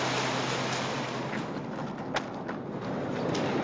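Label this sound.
motor vehicle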